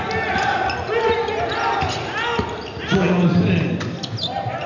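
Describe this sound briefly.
Basketball game sound in an echoing gym: many voices of players and spectators talking and shouting over each other, with a basketball bouncing on the hardwood court now and then.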